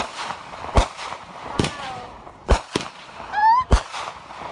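Aerial fireworks bursting overhead: about seven sharp bangs at irregular intervals, some in quick pairs, the loudest one near the end.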